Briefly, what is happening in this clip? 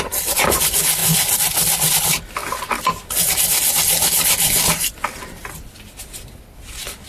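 Stiff-bristled scrub brush scrubbing a small adjustable wrench in a bowl of Deox-C rust-remover solution.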